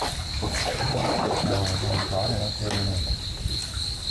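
Insects trilling in a steady, unbroken high chorus, with a single sharp knock about three seconds in.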